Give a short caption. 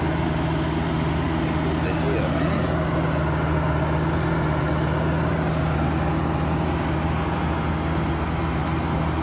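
Sports-car engines idling steadily, a low, even hum.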